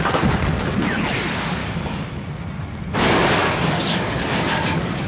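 Stunt explosion under a cable car as it is blasted into the air in a fireball: a sudden loud blast, then a continuing noisy rush that slowly fades, with a second loud burst about three seconds in.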